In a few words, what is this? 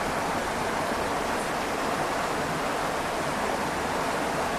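creek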